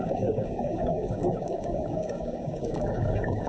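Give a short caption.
Muffled underwater noise picked up through a camera's waterproof housing.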